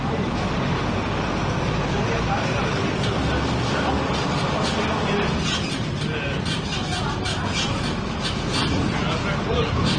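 A Tatsa Puma D12F city bus's front-mounted six-cylinder diesel engine runs steadily. Scattered sharp clicks and rattles come through the second half.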